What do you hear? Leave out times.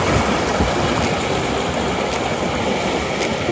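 Suzuki Grand Vitara driving through a shallow creek crossing.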